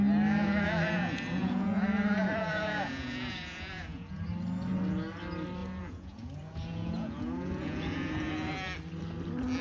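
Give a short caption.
Calves bawling, many overlapping calls following one another with barely a break.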